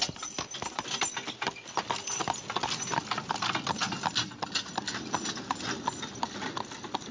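Draft horse walking on a paved road, its hooves clip-clopping steadily on the asphalt as it pulls a forecart and a loaded flatbed wagon past.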